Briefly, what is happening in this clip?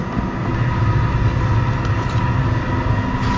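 Clicks and knocks of a Keurig commercial pod coffee brewer being loaded with a cup and a K-cup pod.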